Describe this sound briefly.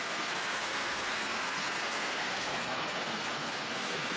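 Audience applauding steadily, a dense, even clapping with no voice over it.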